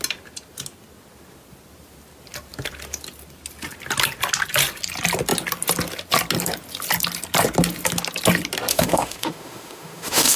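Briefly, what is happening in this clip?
Slime being pressed and squeezed by hand, giving off rapid crackling and popping clicks.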